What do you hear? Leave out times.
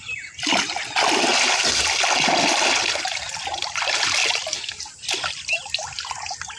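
Water splashing and sloshing in a shallow, muddy irrigation canal as a swimmer plunges in and thrashes about, coming in several bursts with quieter gaps between.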